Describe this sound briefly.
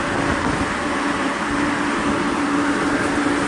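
Mesh-belt ginger dryer machine running: a steady mechanical hum with a constant low drone.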